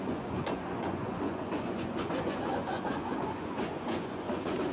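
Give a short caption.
Passenger coach riding over the track, heard from aboard: a steady rumble of wheels on rail with an irregular clatter of sharp clicks from the rail joints.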